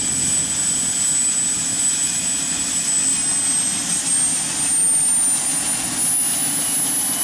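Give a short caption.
Bell 206 JetRanger helicopter's Allison 250 turboshaft running on the ground.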